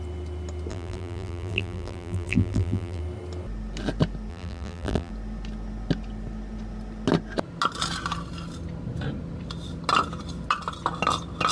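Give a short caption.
Kitchen handling sounds.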